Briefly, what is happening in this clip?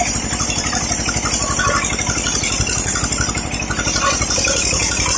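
Engine of a portable circular-blade sawmill running steadily with an even low pulse while the blade saws along a teak beam.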